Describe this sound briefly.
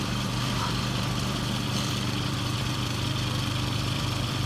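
Small engine on a homemade noise-making machine running steadily.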